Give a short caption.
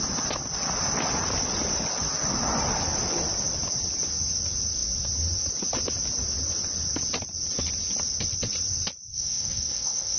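Steady high-pitched chorus of crickets or similar insects.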